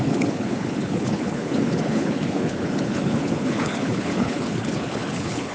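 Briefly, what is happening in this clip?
Wind buffeting the microphone: a loud, steady low rumble that swells and eases in gusts.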